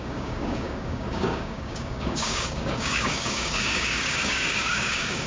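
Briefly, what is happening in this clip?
Commercial pre-rinse spray nozzle hissing steadily as it sprays water onto stainless steel pots and pans, with frequent clanks and knocks of metal pans and dishes being handled.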